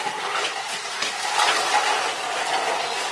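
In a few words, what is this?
dragging body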